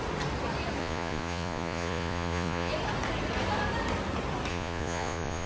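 Busy city street ambience: a steady rumble of traffic under a murmur of passers-by talking.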